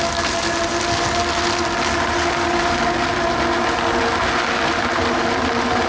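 Steady road and engine noise from inside a moving car, with a few long held tones running underneath.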